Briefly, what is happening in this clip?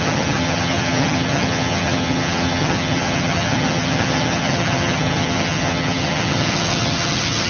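Cummins N14 diesel of an Ingersoll-Rand DM45 crawler blast hole drill running steadily with a deep, even hum.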